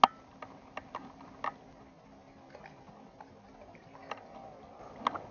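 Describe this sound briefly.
Small splashes and light clicks in shallow water at irregular intervals as a peacock bass is lowered in by hand and released.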